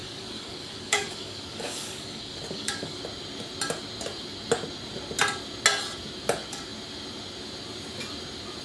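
A ladle knocking and scraping against a metal pot while stirring boiling broth with lemongrass and ginger: a run of uneven clinks over about six seconds, over a steady hiss.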